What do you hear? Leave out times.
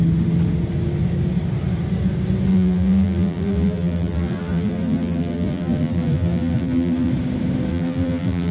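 EN57 electric multiple unit pulling away, heard from inside the carriage.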